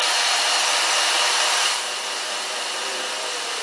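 Milling machine spindle running steadily with a small drill bit, drilling a hole in an aluminium part; the sound drops somewhat about two seconds in.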